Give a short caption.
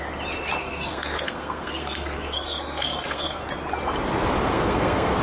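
River water flowing.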